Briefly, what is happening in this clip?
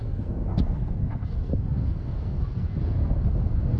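Wind rushing over the camera's microphone from the airflow of a paraglider in flight: a loud, steady buffeting rumble.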